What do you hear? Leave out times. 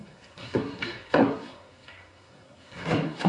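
Wooden boards knocking and thudding as a lumber frame of 2x4s and OSB is put together: a series of irregular wooden knocks and bumps.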